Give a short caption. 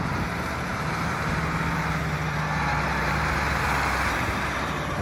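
John Deere 8640 four-wheel-drive tractor's six-cylinder turbo diesel engine running as the tractor is driven.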